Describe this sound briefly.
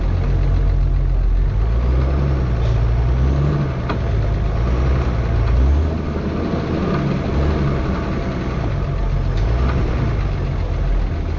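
Nissan Patrol 4x4's engine running steadily at low revs as it crawls over a rough forest track, with a few faint knocks.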